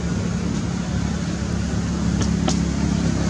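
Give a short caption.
Steady low rumble of a motor vehicle engine.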